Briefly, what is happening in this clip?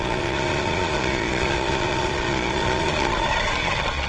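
CFMOTO CForce 625 ATV engine running steadily at riding speed, its note wavering a few times.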